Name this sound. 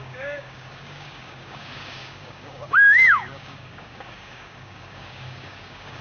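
boat engine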